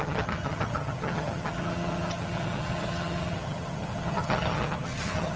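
Tracked excavator's diesel engine running steadily, with a few short knocks, the clearest about four and a half seconds in.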